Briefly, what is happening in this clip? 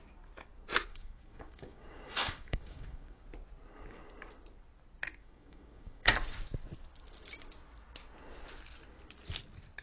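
A blade scraping and picking at the hard plastic left on a knife tang, with irregular clicks, scrapes and knocks.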